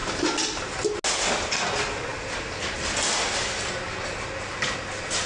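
Stainless steel utensil workshop noise: scattered clanks and clatter of steel over a steady noisy background, with a brief dropout about a second in.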